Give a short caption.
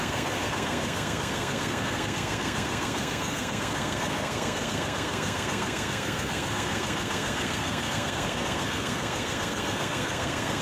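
Truck-mounted mobile rice mill running, its engine and milling machinery making a steady, unchanging mechanical noise.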